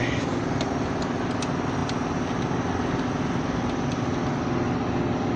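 A motor vehicle engine idling steadily, with a few faint clicks over it.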